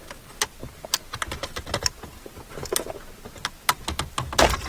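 Small plastic clicks and rattles as the ashtray light's wiring connector is unplugged and the plastic console trim of a 1999 Subaru Forester is handled, with a louder knock a little before the end.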